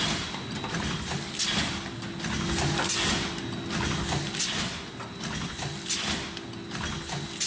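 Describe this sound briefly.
Horizontal form-fill-seal stand-up pouch packing machine running.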